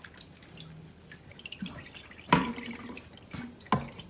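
Water dripping and splashing into a plastic basin of bath water as a soapy puppy is held over it and a cup is dipped in, with small scattered drips and two louder splashes about two and a half and four seconds in.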